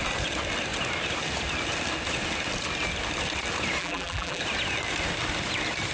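Horse trotting on a sand arena: soft, dull hoofbeats, scattered and uneven.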